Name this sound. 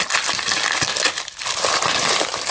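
packaging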